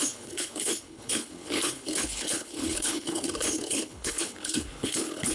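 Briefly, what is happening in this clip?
Two Beyblade Burst spinning tops whirring and grinding across a plastic stadium floor, with rapid, irregular clacks as they collide and rub against each other.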